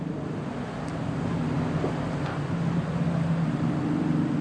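Steady low hum and hiss, with a few faint clicks. Near the end comes one sharp clack as the Toyota Hilux's bonnet release is pulled and the latch pops.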